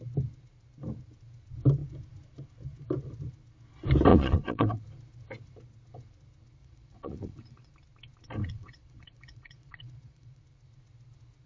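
Barn owl's talons knocking and scraping on the wooden floor and walls of its nest box, rising to a loud scrabbling flurry about four seconds in as it leaves the box. A few fainter clicks follow, over a low steady hum.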